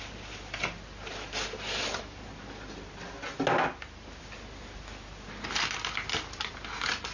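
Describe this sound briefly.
Baking paper crinkling and rustling as it is handled and peeled off a pandan sponge cake.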